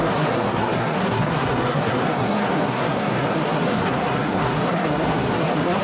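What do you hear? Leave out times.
Large diesel generator engine running steadily at speed, with a faint low hum in the noise; the generator is at about 60 cycles while it is being synchronised to the grid.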